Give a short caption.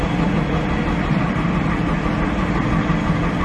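Excavator's diesel engine running steadily at an even speed while the bucket is held still just above the ground.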